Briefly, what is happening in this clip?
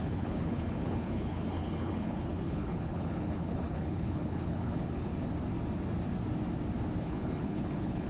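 Steady, loud drone of a running polypropylene staple fiber dry setting line: the dryer's belt-driven centrifugal blowers and motors, a low hum with a few held tones.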